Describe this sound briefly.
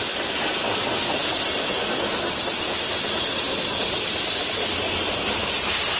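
Freight train of tank cars and covered hoppers rolling past: a steady hiss and rumble of steel wheels on the rails, with faint clicks.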